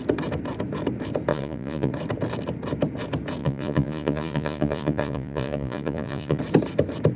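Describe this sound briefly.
Socket ratchet wrench clicking rapidly as it runs down the bolt of a seat belt's upper anchor on the door pillar.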